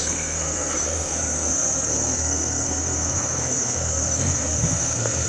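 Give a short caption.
Steady, high-pitched insect trill that runs on without a break.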